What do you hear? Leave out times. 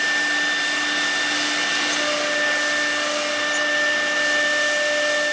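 CNC nesting router's spindle cutting a laminated board panel: a steady high whine over a constant rushing noise from the dust extraction.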